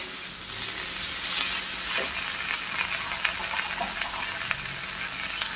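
Brinjal and potato pieces sizzling in hot oil in a kadai while a steel ladle stirs them, its edge scraping and clicking against the pan. Sharper clicks come just after the start and about two seconds in.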